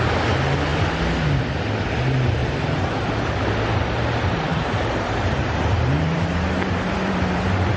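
Steady rushing noise of surf and wind on the microphone, under a deep pitched sound that holds on low notes and swoops up and down.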